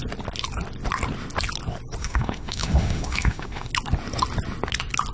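Close-miked chewing of a coconut and chocolate snack bar, with irregular crisp crunches and wet mouth clicks, a few a second.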